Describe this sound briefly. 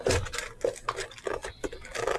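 Plastic shrink-wrap being torn and peeled off a cardboard box of football cards, crackling and crinkling in short bursts, in two busy spells.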